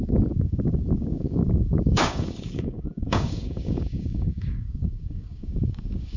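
Two rifle shots about a second apart, the first the loudest, each trailing off in a short echo, over a steady low rumble. Two lighter sharp clicks follow near the end.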